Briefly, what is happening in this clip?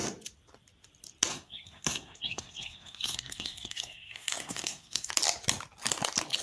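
Plastic wrappers of Toybox ball lollipops crinkling and crackling as hands squeeze, rub and peel them, with rapid squeaky chirping from the rubbed plastic.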